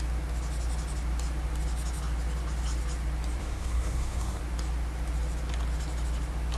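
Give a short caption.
A steady low electrical hum on the recording, with faint scratching and scattered clicks of a stylus on a graphics tablet and computer keys as the mesh is sculpted.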